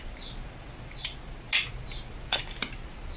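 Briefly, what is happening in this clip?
Small sharp plastic clicks and snaps as a screwdriver pries apart the clips of a Xiaomi Mi Smart Wireless Switch's plastic housing: about nine scattered clicks.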